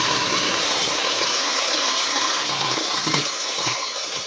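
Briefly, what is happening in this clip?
Domestic sewing machine stitching a straight seam through the blouse fabric, running fast and steady with a constant whine.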